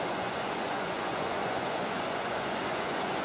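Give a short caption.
Steady rushing of fast-flowing river rapids, an even wash of water noise with no distinct splashes.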